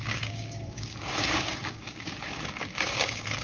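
Hands scooping a dry mix of vermicompost, bone meal and fertilizer granules off a plastic sheet, with soft rustling and crinkling of the plastic in a few short bursts.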